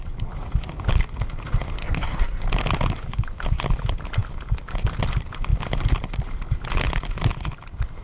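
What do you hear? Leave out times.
Downhill mountain bike ridden fast over a rough, rutted dirt trail: a steady low rumble of wind buffeting and trail vibration, broken by frequent sharp rattles and knocks from the bike and tyres hitting bumps.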